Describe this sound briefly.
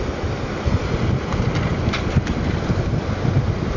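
Sea wind gusting across the microphone over small waves washing onto a sand beach: a steady rushing noise with an uneven low buffeting from the gusts.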